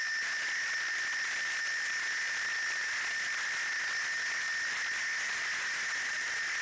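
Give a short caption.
CNC milling machine with an ultrasonic spindle cutting touch panels under coolant spray. It gives a loud, steady, high-pitched whine over a constant spraying hiss.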